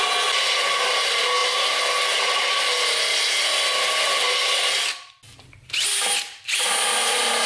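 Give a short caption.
Angle grinder with a thin cut-off disc cutting into the crack of an aluminium wheel rim, its whine wavering under load.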